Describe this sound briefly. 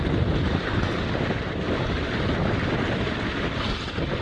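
Sea water rushing and splashing along the lee side of a sailing yacht's hull as it sails heeled hard over, with wind buffeting the microphone.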